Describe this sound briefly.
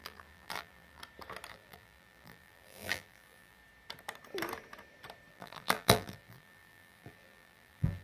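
Plastic Lego bricks clicking and tapping as they are handled and pressed onto a build.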